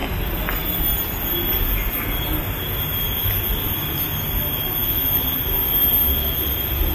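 Steady high-pitched insect drone that starts just after the beginning and holds without a break, over low outdoor background noise.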